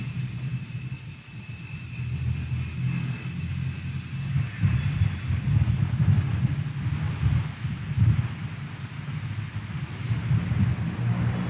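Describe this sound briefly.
Low, uneven rumble with a faint, steady high-pitched whine over it.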